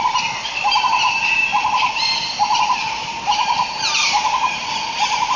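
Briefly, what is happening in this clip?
Several birds singing and calling: many quick falling chirps.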